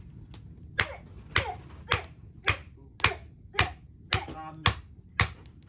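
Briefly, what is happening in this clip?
Machete chopping at bamboo.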